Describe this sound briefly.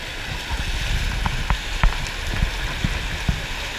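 Rushing river rapids streaming past a wooden river boat, a steady wash of water noise with a low rumble.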